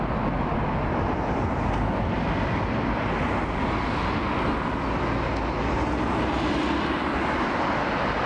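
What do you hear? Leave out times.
Articulated lorries driving round a roundabout.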